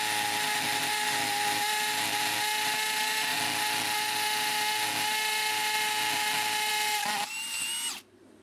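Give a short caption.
Two cordless combi drills, a Bosch GSB 18V-150 C and a Makita 40V, hammer-drilling into concrete one after the other.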